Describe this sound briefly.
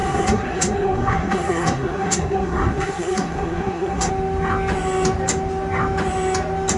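Mazak Quick Turn Nexus 250-II CNC lathe running, a steady mechanical hum with a whine over it, as its tool turret moves.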